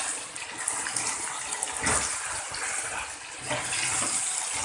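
Chicken pieces sizzling in a pan of oyster sauce while a wooden spatula stirs them and scrapes the pan, with a few light knocks of the spatula.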